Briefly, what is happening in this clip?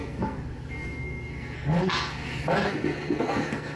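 Plastic knocks and clicks of a Nuna Pipa Lite LX infant car seat being lifted off its base and fitted onto a stroller frame.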